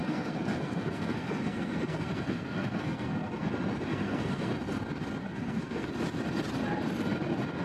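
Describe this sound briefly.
Freight train's covered hopper cars rolling past, a steady, unbroken noise of steel wheels running over the rails.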